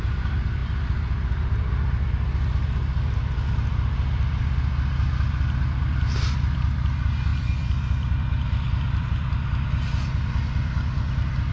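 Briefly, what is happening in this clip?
Pakistan Railways GEU40 diesel-electric locomotive approaching with its train: a steady low engine rumble that grows gradually louder.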